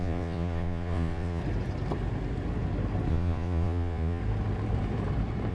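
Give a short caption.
Steady road noise inside a moving car's cabin: tyres rolling on a gravel road, with the engine running underneath.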